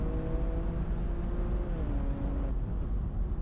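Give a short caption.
2023 BMW M2's twin-turbo inline-six heard from inside the cabin at full racing pace: the engine note climbs again and again under acceleration and drops sharply at each gear change.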